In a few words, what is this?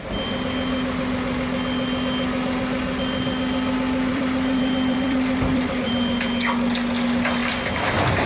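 dump truck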